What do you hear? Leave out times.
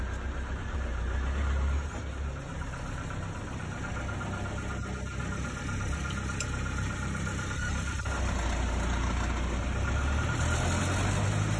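1967 Land Rover Series IIA's 200Tdi four-cylinder turbodiesel idling steadily shortly after a cold start.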